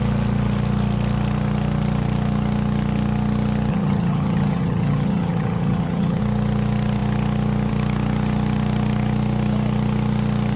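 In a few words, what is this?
boat engine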